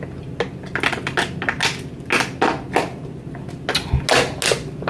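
Thin plastic water bottle crinkling and crackling in the hand as it is drunk from and handled: a run of irregular sharp clicks, loudest about four seconds in.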